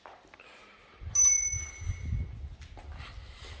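A single bright metallic ring, like a small bell struck once, a little over a second in, dying away within about a second. A low rumble of wind on the microphone starts with it and carries on.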